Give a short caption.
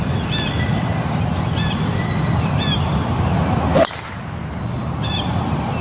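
A golf club striking a ball on a tee shot.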